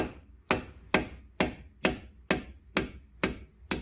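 A hammer tapping steadily, about two sharp strikes a second, each with a short ring, driving a pad-retaining pin home in a Brembo six-piston front brake caliper.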